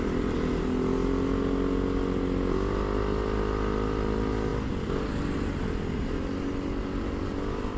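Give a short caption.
Yamaha Mio i 125S scooter's single-cylinder engine running under way.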